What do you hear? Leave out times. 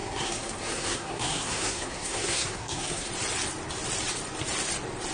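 Bare hands squeezing and mixing soaked sago pearls with mashed boiled potato in a steel bowl: soft, irregular squishing and rustling strokes.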